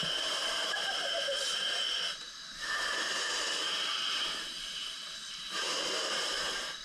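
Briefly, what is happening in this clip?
Hiss of breathing masks on hoses in a diving chamber as several people breathe through them.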